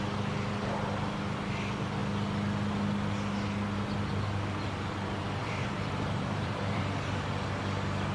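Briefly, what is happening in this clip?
Hwadam Forest monorail car running along its track.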